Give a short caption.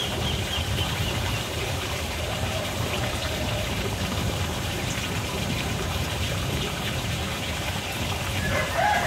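Steady trickle of running water.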